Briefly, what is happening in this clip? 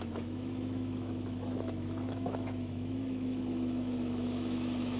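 Bobcat E35 mini excavator's diesel engine running steadily, with a few sharp knocks and clanks.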